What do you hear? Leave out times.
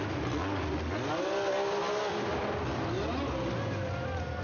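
Hill-climb UTV buggy engine revving hard under full load on a steep dirt climb.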